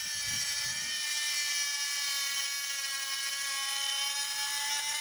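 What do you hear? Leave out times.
High-speed rotary tool spinning a carbide hole-saw sanding band, a steady high whine with many overtones as it grinds ceramic wall tile.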